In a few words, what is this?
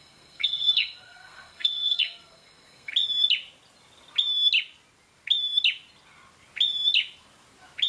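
tailorbird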